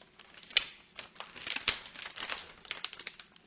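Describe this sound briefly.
Plastic anti-static bag crinkling and rustling in irregular bursts as a motherboard is slid out of it and handled, with a few low thumps of handling.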